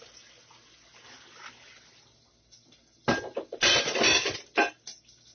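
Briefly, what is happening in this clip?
A kitchen tap runs in short spells.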